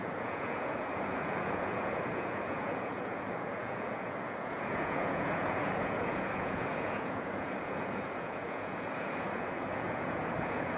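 Sea waves breaking on a rocky shore: a continuous wash of surf that swells louder about five and a half seconds in.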